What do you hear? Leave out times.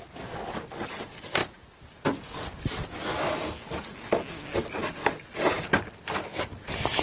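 Large ProMaster van headliner panel being worked up into place overhead: irregular scraping, rubbing and short knocks as the panel is pushed and slid against the roof framing and trim.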